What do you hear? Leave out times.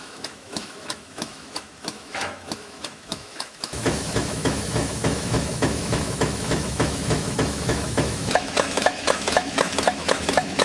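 Small vertical steam pump on a narrow-gauge steam locomotive working, with a rhythmic knocking stroke and steam hiss. The strokes start slow and quicken.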